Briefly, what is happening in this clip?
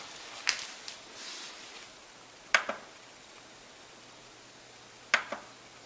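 Scattered sharp clicks of fingers pressing buttons on hi-fi equipment, a cassette deck and an amplifier.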